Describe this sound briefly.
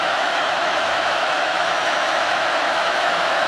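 Large football stadium crowd making a steady, loud wall of noise through a third-down play.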